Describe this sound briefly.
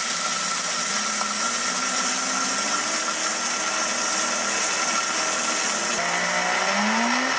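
Kuvings SV500 blender's 1700-watt motor grinding whole coffee beans dry, without vacuum.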